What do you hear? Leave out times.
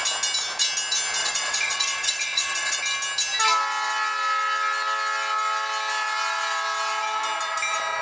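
Diesel freight locomotive's air horn sounding the grade-crossing signal.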